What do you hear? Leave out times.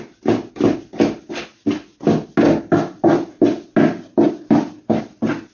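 Wooden spoon beating thick cornmeal cake batter in a metal mixing bowl as flour is worked in.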